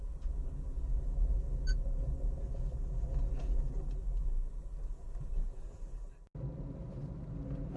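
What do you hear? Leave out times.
Steady low rumble of the Auto Train passenger car riding the rails, heard from inside the car, with a few faint clicks.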